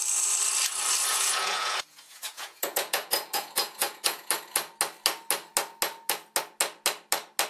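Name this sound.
metalworking tools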